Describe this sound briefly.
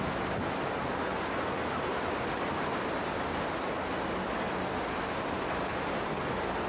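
Steady rush of sea water and wind on the deck of a moving coastal ship, the Hurtigruten's MS Finnmarken, with a faint low steady hum underneath.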